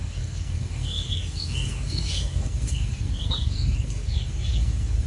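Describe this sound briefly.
Scattered faint bird chirps, short quick notes sliding up or down in pitch, over a low steady rumble; otherwise near silence.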